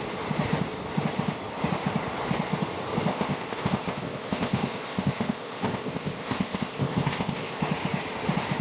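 Coaches of an express passenger train running past at speed, the wheels clattering over rail joints in quick double knocks about twice a second over a steady rushing noise.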